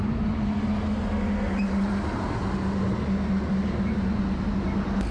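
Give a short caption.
Road traffic running alongside, heard from a moving bicycle over a heavy low rumble.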